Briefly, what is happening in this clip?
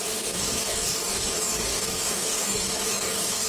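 Steady hum of machinery running in a compressor room, with constant tones.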